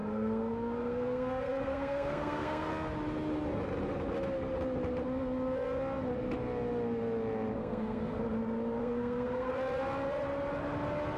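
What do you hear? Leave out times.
Motorcycle engine and exhaust running under way, loud and steady, its pitch rising and falling slowly several times as engine speed changes.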